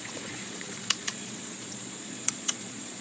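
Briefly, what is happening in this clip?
Slow footsteps on sandy, gravelly dirt.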